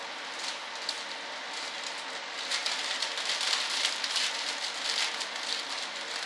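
Plastic vacuum-bagging film crinkling and crackling as hands smooth and press it down over a resin-wetted foam elevator, over a steady hiss. The crackling grows denser and louder from about two seconds in, then eases near the end.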